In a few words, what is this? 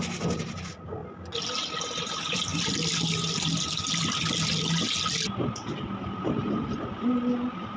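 tap water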